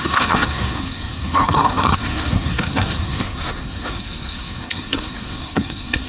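Cloth rustling and soft knocks as a pouch is pulled off a table lamp and the lamp is set down, then a sharp click about five seconds in as the lamp is switched on. Under it a steady high-pitched cricket trill.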